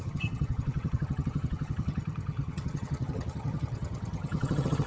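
Motorcycle engine running at low revs, an even rapid putt of exhaust pulses about ten a second, getting louder about four and a half seconds in as it opens up.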